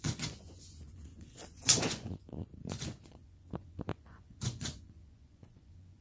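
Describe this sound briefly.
Old manual portable typewriter typed slowly, one finger at a time: irregular sharp keystrokes as the typebars strike, some single and some in quick runs of two or three, with pauses between.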